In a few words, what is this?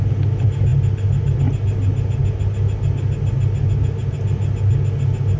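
3D pen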